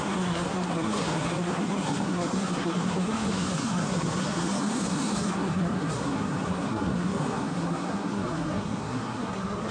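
Ex-Melbourne W2-class streetcar running along its track: steady rolling noise with a low hum.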